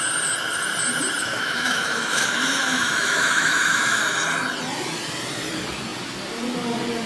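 Dental ultrasonic scaler and saliva-ejector suction running together during tartar removal: a steady hissing whine that fades away about five seconds in.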